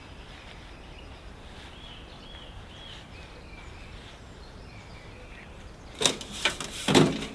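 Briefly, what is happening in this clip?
Woodland birds calling, with short chirps repeating throughout over a faint outdoor hiss.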